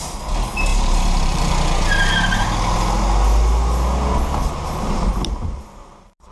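Engine and road rumble of traffic heard from inside a moving car. The deep rumble swells about half a second in, then drops out briefly near the end.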